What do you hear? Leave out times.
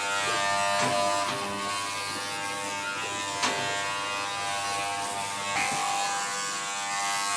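WAHL Pet-Pro corded electric pet clipper buzzing steadily as it is run over a small dog's coat in a final pass with the grain.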